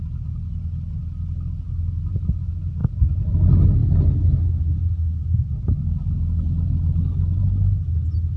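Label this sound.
vehicle engine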